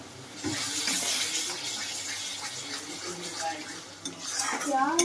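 Spice masala frying in a kadhai: a steady sizzle that starts about half a second in, with a spatula stirring and scraping the thick paste around the pan as it is browned (bhuna). A short voice sound comes near the end.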